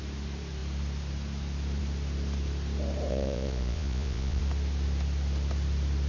Sound effects > Vehicles
Distant Helicopter Passes By
Sound of distant helicopter passing by. Low drone with slight doppler effect.
ambulance, copter, flight, doppler, rotor, police, heli, flying, helicopter, chopper